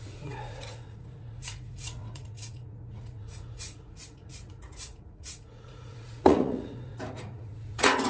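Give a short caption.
Hand tools working a thin sheet-metal patch panel on a workbench: a run of short scraping and clicking strokes on the metal.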